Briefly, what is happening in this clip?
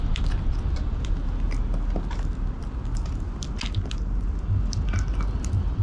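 Eurasian tree sparrows pecking at seed mix in a wooden tray: a steady run of irregular small clicks and crunches as their beaks strike seeds.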